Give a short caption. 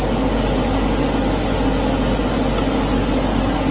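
Steady low hum and hiss of an induction cooktop running under a pot of simmering corn milk.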